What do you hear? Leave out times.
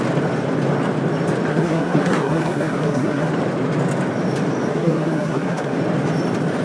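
Escalator running: a steady mechanical rumble with a few sharp clicks and faint, short high squeaks.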